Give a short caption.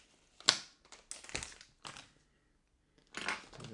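A plastic antistatic bag crinkling as it is snipped open with scissors and handled, in a few short bursts.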